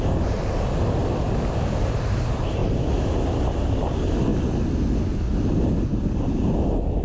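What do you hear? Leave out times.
Wind buffeting a wearable action camera's microphone during a downhill ski run: a loud, steady rumbling rush.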